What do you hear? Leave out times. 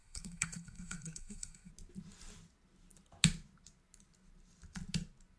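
Typing on a computer keyboard.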